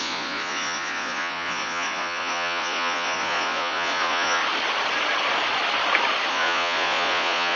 Soundscapes > Nature
Some crickets and water sound, also airplane Used my own phone to record. Enjoy!!
airplane, cricket, water